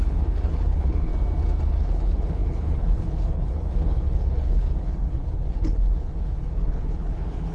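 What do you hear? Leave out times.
Land Rover Defender 90's 2.2-litre four-cylinder turbodiesel and road noise at driving speed, a steady low drone heard from inside the cabin.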